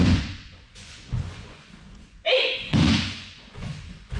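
Two heavy thuds about three seconds apart: bodies slapping down onto tatami mats in aikido breakfalls as the attacker is thrown with kotegaeshi (wrist-turn throw).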